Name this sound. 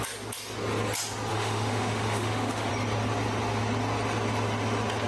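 blender parts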